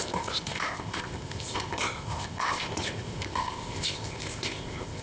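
Pickleball paddles striking a hard plastic pickleball: a string of sharp pocks at irregular intervals, several a second, some loud and some fainter.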